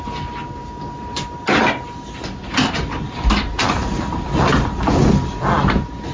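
Duvet cover and bedding rustling as a child smooths and then shakes out a duvet, in soft swells from about three and a half seconds in. A sharp knock about one and a half seconds in is the loudest sound.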